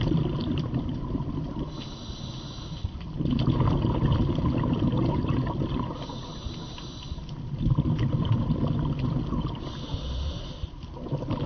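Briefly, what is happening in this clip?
Scuba diver breathing through a regulator underwater: a short hiss on each inhale.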